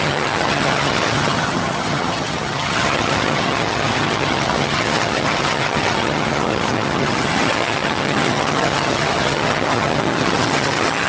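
Ocean surf on a beach: a steady rush of breaking waves that swells a few times.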